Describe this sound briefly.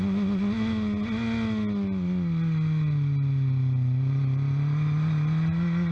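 On-board sound of a Formula Ford 1600 race car's Honda Fit four-cylinder engine running hard.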